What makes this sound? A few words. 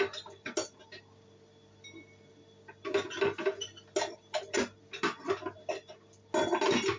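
dishes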